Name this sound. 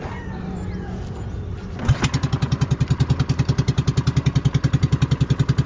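boat engine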